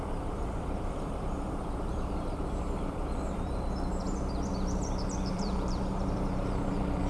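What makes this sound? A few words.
helicopter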